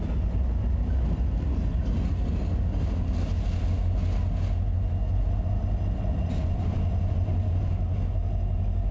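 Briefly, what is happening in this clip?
Norfolk Southern diesel locomotive's air horn sounding for a grade crossing: two short blasts.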